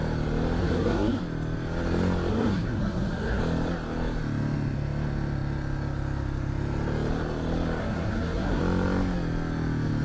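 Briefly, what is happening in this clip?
Suzuki DR650's single-cylinder four-stroke engine running under way, its pitch rising and falling several times as the throttle opens and closes and gears change, over a steady rush of wind noise.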